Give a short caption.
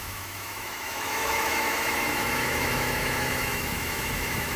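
Bus with a 350 small-block Chevy V8, heard from inside the cabin while driving, the body and windows rattling.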